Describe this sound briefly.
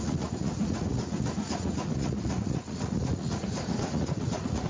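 GWR 52xx-class 2-8-0 tank steam locomotive running under steam, heard close up from its cab: a quick, steady beat of exhaust chuffs mixed with the clatter of wheels over the rails and a constant hiss.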